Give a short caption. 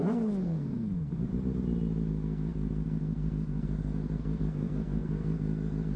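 Superbike engine heard from the rider's seat.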